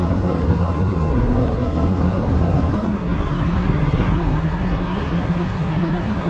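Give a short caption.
Bugatti Chiron Super Sport's quad-turbo W16 engine at full throttle in a top-speed run, climbing in pitch through several gear changes.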